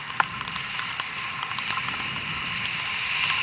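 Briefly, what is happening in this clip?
Skis sliding and scraping over snow, heard from a helmet camera.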